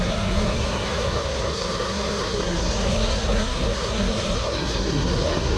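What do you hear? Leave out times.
Brushless motors and propellers of a 210-size FPV racing quadcopter, heard from the camera on board: a steady whine whose pitch dips and rises as the throttle changes, over a rush of air.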